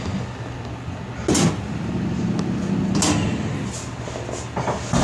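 Trapped calico mother cat spitting in a wire live trap: three sudden sharp bursts about a second and a half apart, the last with a low thump.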